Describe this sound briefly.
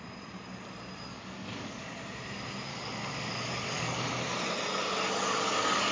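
Articulated city bus pulling out and passing close by.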